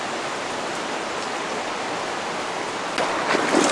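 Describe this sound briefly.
Steady rushing of a stream.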